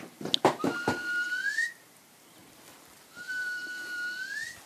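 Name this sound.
whistling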